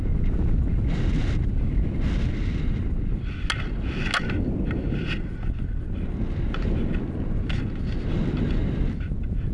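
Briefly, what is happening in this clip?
Wind buffeting the microphone of an action camera on a selfie stick during paraglider flight: a steady low rumble.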